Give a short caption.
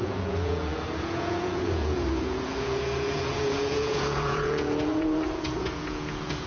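Ferrari 488 GTB's twin-turbo V8 revving as it pulls through traffic.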